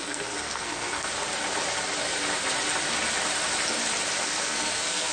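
Poori deep-frying in hot oil in a kadai: a steady sizzle that starts as the dough goes into the oil.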